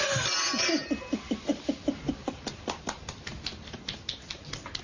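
China plates, cups and cutlery crashing onto the floor as a tablecloth is yanked off a laid table in a failed tablecloth-pull trick; the crash ends about a second in. Then rapid, rhythmic laughter, about four bursts a second, growing fainter.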